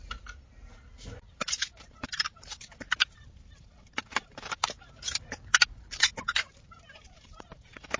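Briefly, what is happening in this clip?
Wet cat food cans and a metal spoon clinking and tapping against stacked plastic plates as food is dished out: a run of sharp clicks and knocks.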